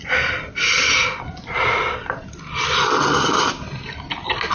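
A few short, noisy breaths, then a louder slurp of spicy instant noodles about two and a half seconds in, lasting nearly a second.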